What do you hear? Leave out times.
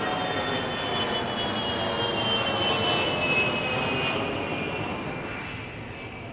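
Boeing E-3 Sentry AWACS jet passing low overhead on its four turbofan engines.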